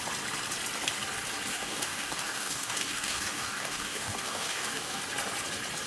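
Steady rush of running water during a dog's bath at a grooming table, with small scattered splashes and ticks.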